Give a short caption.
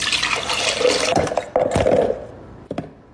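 Frozen fruit chunks tumbling into a blender jar and liquid being poured in, in several separate bursts of rattling and splashing, with a single click shortly before the last burst.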